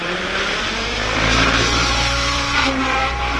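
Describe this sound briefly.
Goblin 700 radio-controlled helicopter.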